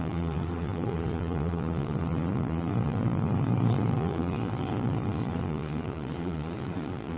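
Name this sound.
bus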